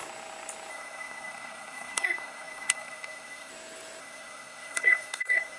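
Phone keypad beeps as the buttons are pressed to place a call: a single short high beep about two seconds in, then three more close together near the end, each with a faint button click.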